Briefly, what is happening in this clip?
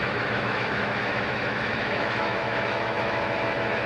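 Southern Pacific diesel-electric locomotives running steadily as they pull a freight train, heard from a car pacing alongside, with road and wind noise mixed in.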